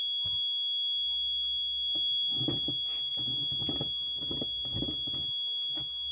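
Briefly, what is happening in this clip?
Piezo alarm buzzer on an Arduino vehicle accident-detection board sounding one steady, high, continuous tone. It is the alarm for alcohol detected by the MQ3 sensor while the GSM module sends the SMS alert.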